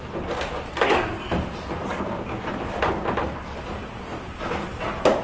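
Plastic front body panel of a Honda Click 125 scooter being pried and pulled loose, giving a handful of short, irregularly spaced plastic clicks and knocks. The panel is new and its clips are tight.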